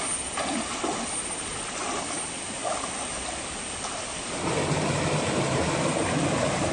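Shallow stream water running over rocks, with small splashes as bare feet wade through it. About four seconds in, this gives way to the louder, steady rush of a small waterfall pouring into a rock pool.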